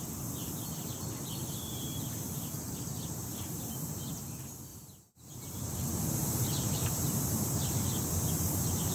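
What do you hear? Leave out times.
Outdoor ambience: wind rumbling on the microphone under a steady high hiss, with birds chirping now and then.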